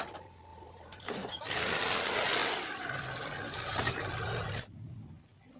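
Tractor's diesel engine running hard under a heavy load, its front wheels lifted off the ground. It is quieter for the first second or so, then loud from about two seconds in, and it drops off abruptly near the end.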